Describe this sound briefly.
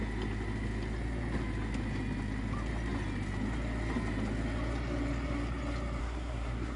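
Diesel engine of heavy earthmoving machinery running steadily.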